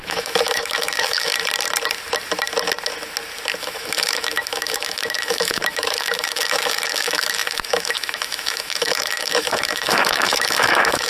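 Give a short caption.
Heavy cloudburst rain, a dense crackling patter of raindrops that sounds like popcorn over an open fire. It swells and eases in strength.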